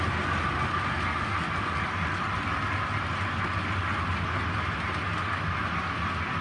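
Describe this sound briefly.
Model railway coaches running past close by, their wheels clicking quickly and rhythmically over the rail joints.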